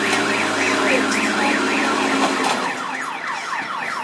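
Car alarm wailing, its pitch rising and falling about three times a second, switching about two and a half seconds in to quicker falling sweeps. It is set off by a wheel loader ramming parked cars, whose engine runs underneath with a steady hum.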